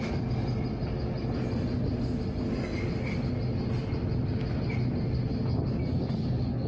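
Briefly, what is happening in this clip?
EMD GP7 diesel locomotive's 16-cylinder two-stroke engine working under load as it pulls a train, heard up close from the locomotive's own walkway. Wheels click irregularly over the rail joints, and a steady high whine runs under the engine.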